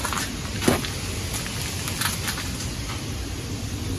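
A few soft clicks and taps of small metal parts and tools being handled, the most distinct one about a second in, over a low steady background hiss.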